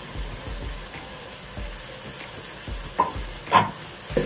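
Vegetables and spices sizzling in an aluminium pot, a steady hiss. Near the end a metal spoon knocks against the pot three times as stirring starts.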